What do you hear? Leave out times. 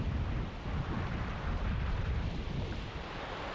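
Wind buffeting the microphone in uneven low gusts over a steady hiss of wind and sea.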